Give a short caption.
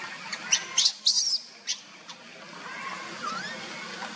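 Birds chirping.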